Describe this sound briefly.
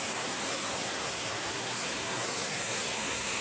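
Steady rush of shallow water pouring and tumbling over rocks in a small cascade.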